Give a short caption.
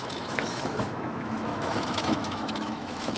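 Cardboard boxes and plastic storage bins being shoved and scraped into place in a packed car trunk.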